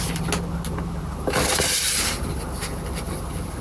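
Paper rustling as a large sheet is lifted and moved across the journal pages, rising to a brief swish about one and a half seconds in, with a few light taps and clicks of handling just before.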